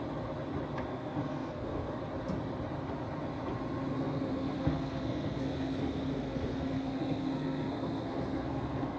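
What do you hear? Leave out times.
Poreba TPK90 engine lathe running with its large four-jaw chuck spinning: a steady mechanical hum with steady tones from the headstock drive.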